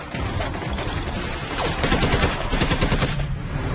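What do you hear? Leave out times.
Heavy automatic gunfire.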